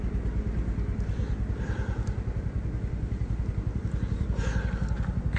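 A short knock, then a motor running steadily with a low, rapid, even throb, like an idling engine.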